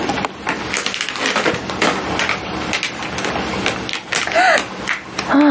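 A plastic candy bag and other wrapped items crinkling and rustling as they are pulled out of an Easter basket, in quick irregular crackles. A voice makes two short sounds near the end.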